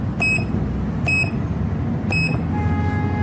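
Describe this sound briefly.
Standalone access-control keypad giving a short high beep with each key press as a password is keyed in while programming a user, about six beeps at irregular spacing.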